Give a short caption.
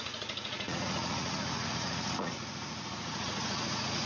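Sawmill band saw running steadily and cutting through a log as it is pushed along the carriage.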